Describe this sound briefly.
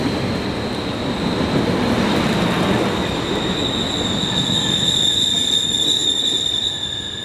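A GO Transit MP40PH-3C diesel locomotive passes with a deep engine rumble and a steady whine.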